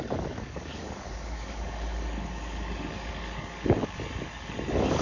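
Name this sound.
excavator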